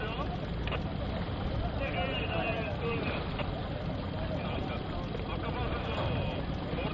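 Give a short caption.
Motor of an inflatable rescue boat running steadily as it crosses open water, with wind on the microphone. Voices break in with short bursts of talk a few times.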